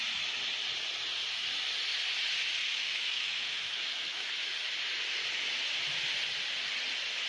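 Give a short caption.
Steady hissing street ambience of a rain-wet city road, with traffic passing on the wet asphalt.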